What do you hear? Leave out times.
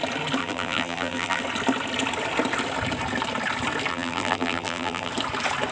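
Water gushing steadily, flecked with small splashes.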